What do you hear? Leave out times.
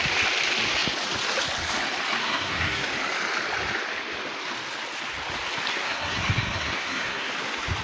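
Water of a rocky hill stream rushing and splashing over boulders in a small cascade: a steady, even rush with no change in pitch.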